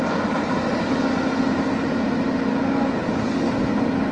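Volvo 210 crawler excavator's diesel engine running steadily under working load as the bucket digs into a stockpile and lifts, a constant drone with a brief hiss right at the start.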